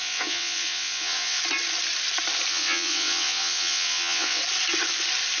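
Pieces of pork leg sizzling in hot oil in a large aluminium pot while a spatula stirs them, knocking and scraping against the pot every second or so, the pot ringing briefly after some strokes.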